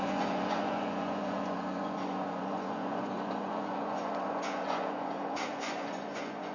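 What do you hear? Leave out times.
Montaz Mautino basket lift running through its station.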